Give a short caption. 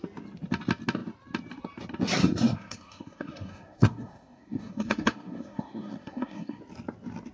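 Screwdriver and metal and plastic iron parts knocking, clicking and scraping on a workbench while an electric iron is screwed back together.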